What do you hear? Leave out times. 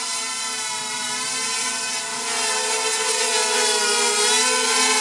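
A small FPV quadcopter's motors and propellers whining in flight, the pitch wavering up and down with the throttle.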